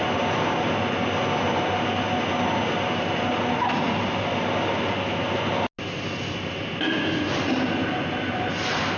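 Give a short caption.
Large centre lathe running, a big steel ring turning in its four-jaw chuck: a steady machine drone with a faint high whine.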